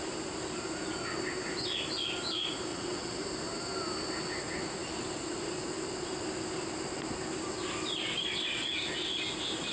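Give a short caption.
Steady high-pitched insect drone throughout, with three bursts of rapid chirping bird calls.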